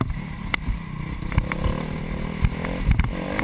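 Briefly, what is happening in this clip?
Honda CRF 250 dirt bike's four-stroke single-cylinder engine revving hard, its pitch climbing and dropping again and again with the throttle and gear changes, heard from on the bike itself. Sharp knocks and clatter from the bike going over rough ground run through it.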